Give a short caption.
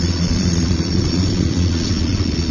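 CSX manifest freight train's cars rolling past: a loud, steady rumble of wheels on rail.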